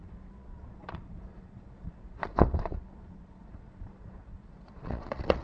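Handling knocks on a fishing boat deck: a few light taps, then a loud thump a little under two and a half seconds in, and a burst of rustling near the end as a cloth rice sack is picked up. A low steady hum runs underneath.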